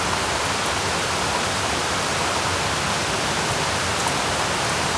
Mariahoeve, Den Haag, Nederland - onweer in de ochtend